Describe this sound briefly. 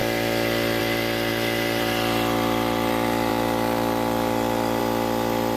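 Harbor Freight 21-gallon, 2.5 HP oil-lubricated air compressor running steadily with no change in pitch or level. It is on its 30-minute break-in run with air blowing freely out of the open coupler, so the pump runs unloaded.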